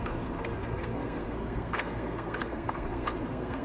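Paper towel and fingers working on a hard plastic toy part, mostly quiet, with a few faint light ticks of plastic about two to three seconds in.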